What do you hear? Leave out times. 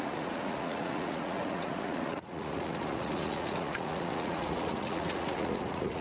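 Steady rushing cabin noise of an Airbus A380 in flight, from airflow and engines, heard from an economy seat.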